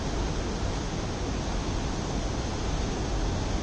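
Waterfall rushing, a steady loud noise of falling water with a deep low end.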